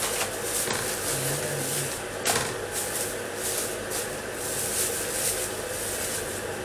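Plastic carrier bag and paper food packaging rustling and crinkling as they are handled and opened, with a sharper crackle about two and a half seconds in.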